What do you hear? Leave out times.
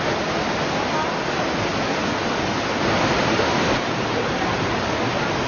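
Man-made waterfall.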